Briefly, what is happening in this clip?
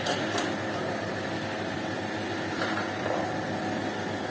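Steady hum of factory-hall ventilation and machinery, with a few light clicks and taps from hand work inside a sheet-metal air-conditioning unit housing.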